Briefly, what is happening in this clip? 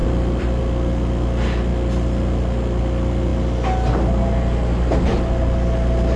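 Steady low hum with a high steady whine from an Osaka Monorail car's onboard equipment while it stands at a platform.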